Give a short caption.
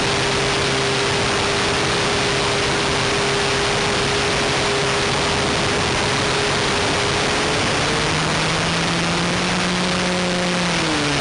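Onboard sound of a radio-controlled Cessna Skywagon model in flight: loud rushing wind and propeller noise on the microphone over the motor's steady hum.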